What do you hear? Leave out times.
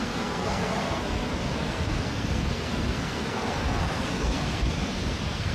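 Small waves breaking and washing up a sandy beach: a steady rush of surf, with irregular low wind rumble on the microphone.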